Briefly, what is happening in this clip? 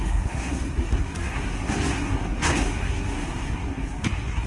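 Freight train's covered hopper cars rolling away on the rails: a steady low rumble of wheels on track, with a few sharp clicks from the wheels and rail joints.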